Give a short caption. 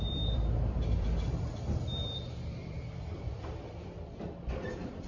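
Otis elevator car setting off upward, heard from inside the cab.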